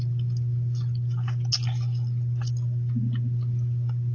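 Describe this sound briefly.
Hand-eating sounds: fingers working rice and fish on a plate, with faint chewing and mouth clicks, over a steady low hum.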